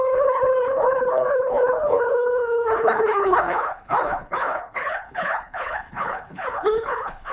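Drawn-out howling from more than one voice, slowly falling in pitch, breaks about two and a half to three and a half seconds in into short quick yelps, about three a second. A long howl starts again near the end.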